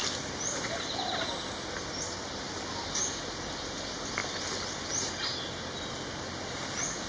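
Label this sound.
birds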